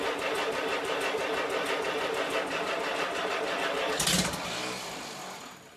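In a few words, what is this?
tractor engine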